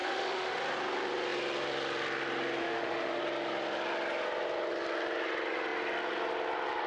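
Propeller aircraft's piston engine running steadily, with an even droning pitch.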